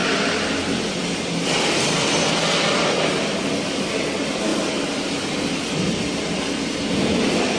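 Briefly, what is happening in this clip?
Steady loud din of slaughterhouse machinery, a continuous rumble and hiss.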